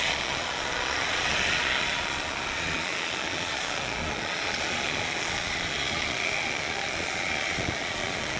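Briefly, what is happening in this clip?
Airbus Beluga XL's Rolls-Royce Trent 700 turbofans running at taxi power.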